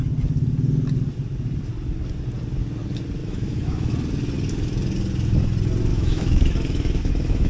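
Motorcycle engine running, a low rumble that grows louder toward the middle and drops away near the end.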